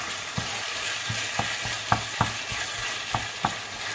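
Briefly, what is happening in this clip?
Diced chicken breast, onion and bell peppers sizzling faintly in a non-stick frying pan, with a wooden spoon stirring and now and then tapping and scraping on the pan.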